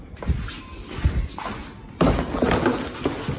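Cardboard faucet box and its packaging being handled: a few light knocks and bumps, then from about two seconds in, denser rustling and bumping as the box is worked open.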